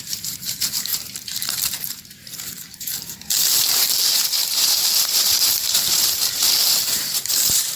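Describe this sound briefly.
Hands digging sweet potatoes out of dry, crumbly soil and dead leaves close to the microphone, with scraping, crackling and rustling.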